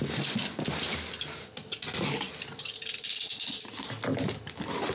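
Utility knife slitting packing tape on a cardboard box, a clatter as the knife is laid down on the table, then cardboard flaps scraping and rustling as the box is pulled open. Many short clicks and scrapes.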